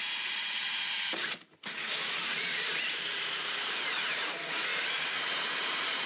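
A DeWalt cordless drill driving a hole saw through an ATV's plastic body panel: a loud grinding whine. It cuts out briefly about a second in, then runs on, its whine shifting in pitch midway.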